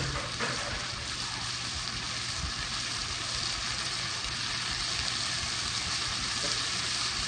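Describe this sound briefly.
Meat and onions in red pepper sauce sizzling as they stir-fry in a nonstick frying pan, a steady frying hiss. Three brief clicks of the tongs against the pan come through the sizzle.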